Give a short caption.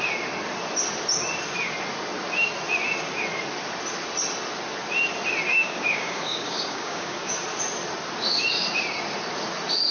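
Small birds chirping.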